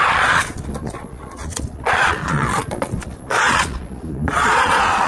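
Rough scraping and rubbing of wood on wood as sawn lumber on the sawmill is handled: three short scrapes, then a longer one lasting about two seconds near the end.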